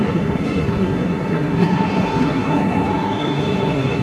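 Double-decker train coaches rolling past a platform, with a steady rumble of wheels on the rails. About halfway through, a steady high-pitched tone comes in and holds.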